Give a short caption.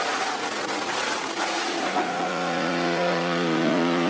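Twin-turbocharged Ford Mustang GT's 5.0 Coyote V8 running hard on a chassis dyno.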